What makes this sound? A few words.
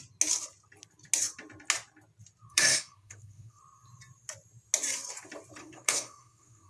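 spoon in pan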